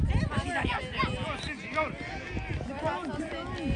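Voices shouting across a children's soccer field, several calls overlapping at once, quieter than the close shouting either side.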